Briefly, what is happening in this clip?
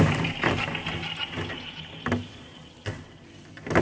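Handmade sound objects being played in an experimental sound-and-dance piece: a run of irregular rustles, scrapes and light knocks.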